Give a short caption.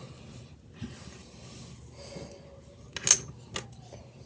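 Plastic Lego pieces being handled and pressed together: faint rustling.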